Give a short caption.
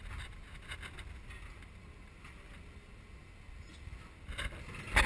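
Handling noise close to the camera: scattered knocks and clicks.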